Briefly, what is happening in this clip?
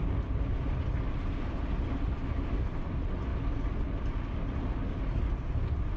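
Wind rumbling over a bicycle-mounted camera's microphone, with tyre and road noise from riding over city paving and a bike lane.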